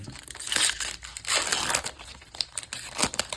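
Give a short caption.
Foil wrapper of a Magic: The Gathering set booster pack crinkling and tearing as it is handled. A few scattered crackles come first.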